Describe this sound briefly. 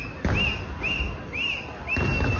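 Aerial fireworks shell bursts.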